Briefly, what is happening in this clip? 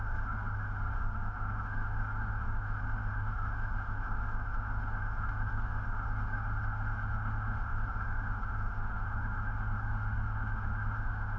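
Cessna 172 Skyhawk's piston engine and propeller running steadily at an unchanging speed, heard from inside the cockpit.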